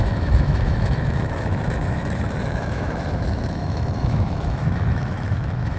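RC model airplane engine running as the plane rolls along the runway, a faint steady whine under heavy wind rumble on the microphone.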